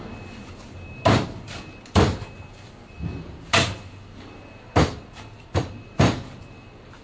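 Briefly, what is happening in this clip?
A solid-wood table's legs knocking against the workbench as it is pressed on and rocked: about eight sharp wooden knocks at uneven intervals.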